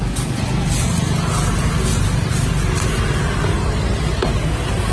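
Low, steady rumble of a motor-vehicle engine, with a few light clicks and one sharper click about four and a half seconds in.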